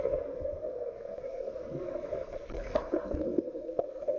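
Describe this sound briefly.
Underwater pool sound picked up by a submerged camera: muffled swirling and bubbling of water stirred by swimmers, with scattered knocks and a steady hum under it.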